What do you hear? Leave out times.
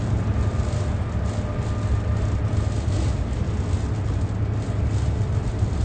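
Inside a city bus driving at speed: a steady low engine and road rumble with tyre noise, and a faint steady whine over it.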